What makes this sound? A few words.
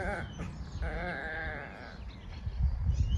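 sheep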